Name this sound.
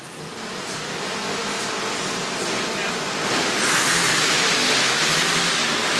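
ATV engine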